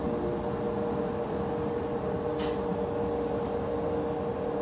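Inside a moving electric passenger train: a steady low rumble of the running train with a constant hum, and one short sharp tick about halfway through.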